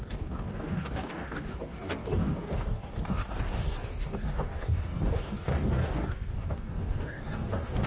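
Wind buffeting the microphone and water slapping against a small boat's hull, with scattered knocks and clicks.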